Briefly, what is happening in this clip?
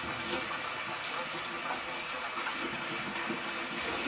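Water running steadily in a bathroom, an even hiss.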